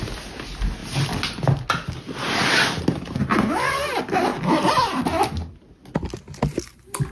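A packed hard-shell suitcase being shut and zipped closed: a long zipper rasp in the middle whose pitch wavers as the pull goes round the case, then a few light clicks and knocks near the end.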